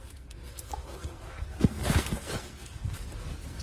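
A large fish slapping and thrashing on muddy ground, with scattered dull thuds; the loudest is a sharp slap a little under two seconds in, followed by about half a second of scuffling.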